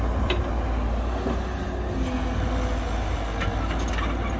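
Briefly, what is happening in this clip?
Heavy diesel earthmoving machinery running with a steady deep rumble, overlaid by scattered sharp clanks and knocks.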